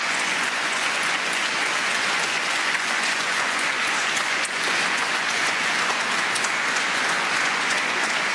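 A large congregation applauding steadily, many hands clapping at once.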